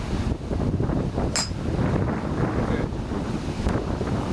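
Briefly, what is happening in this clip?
Wind buffeting the camera's microphone outdoors.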